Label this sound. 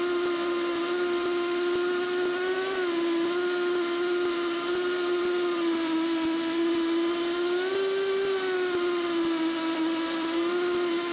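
pipe beveling machine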